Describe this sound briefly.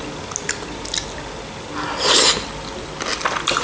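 Chewing and biting mouth sounds from eating pasta with minced meat and a cucumber-tomato salad. A few short, sharp clicks of a metal fork on a plate come through.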